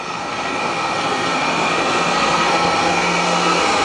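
Steady industrial noise of a steel foundry hall: a dense, even hiss with a faint low hum underneath, fading in over the first second and then holding steady.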